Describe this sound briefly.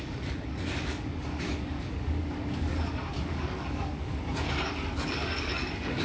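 A train rolling past, with a steady low rumble and hum and repeated clacks of wheels over the rails.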